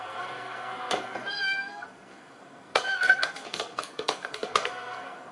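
Cat coin-bank toy running with a steady motor whir as its lid and paw pop out, a short meow about one and a half seconds in, then a second or two of rapid clicks and taps as the cat paws at the box and its lid.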